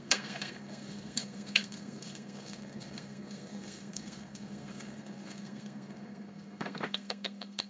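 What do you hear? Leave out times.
Light rustling and sharp clicks of a shiny feather wand toy as a cat bats at it.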